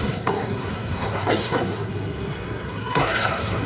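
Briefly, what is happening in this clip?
Steel ladle stirring milk in a stainless steel pan, with irregular clinks and scrapes against the pan's sides and bottom. The milk is being boiled down by half and is stirred so it doesn't stick and catch on the bottom.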